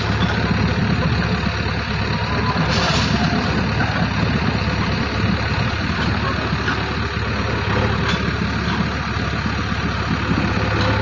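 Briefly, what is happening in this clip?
Heavy machinery's engine running steadily.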